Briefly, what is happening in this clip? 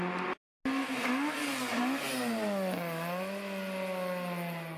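Hillclimb competition car engines revving hard and accelerating past, the pitch climbing and dropping again and again through gear changes.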